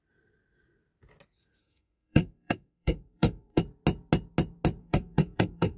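Light hammer taps on a pin punch, driving out the small pin that holds a bell on a diecast Dinky fire engine body. After a quiet start comes a run of about fifteen sharp, ringing metal taps that quicken from about three to nearly five a second.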